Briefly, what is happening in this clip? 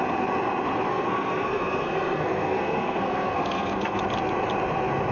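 O27-gauge model train running along its track.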